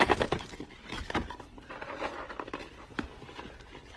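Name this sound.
dog food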